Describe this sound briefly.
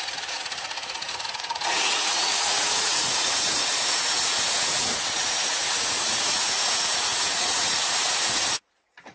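Sliding compound mitre saw running and cutting a wooden block.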